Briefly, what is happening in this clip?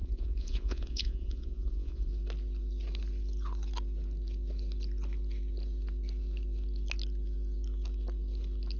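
Close-miked mouth sounds: biting, crunching and chewing, with small sharp clicks scattered throughout. Underneath is a loud, steady low electrical hum on the microphone line.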